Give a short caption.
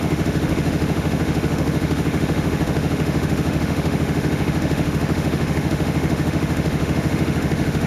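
Three-cylinder, belt-driven piston air compressor with a three-phase electric motor, running steadily as it pumps air into its tank and the pressure builds.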